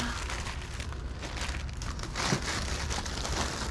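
Plastic bags and packaging rustling and crinkling continuously as items are rummaged through and handled, with a dull thump near the end.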